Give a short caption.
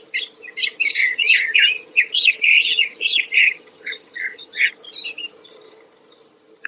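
Male woodchat shrike singing: a long, varied run of short, high chirping and warbling notes in quick phrases.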